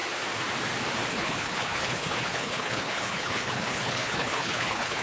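Steady rushing hiss of running spring water, even and unbroken, cutting in and out abruptly.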